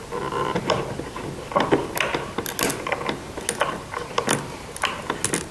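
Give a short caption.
A bolt on a wooden earthquake shake table being turned by hand, giving irregular clicks and ticks as one plate is slowly shifted along the fault line.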